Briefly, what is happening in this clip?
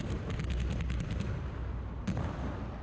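Fireworks display: a continuous barrage of aerial shell bursts and crackling stars, sharp reports following one another throughout over a deep rumble.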